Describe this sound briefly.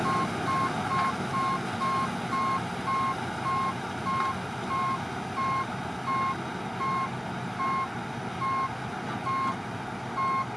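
New Holland CX 7.90 combine running loud and steady.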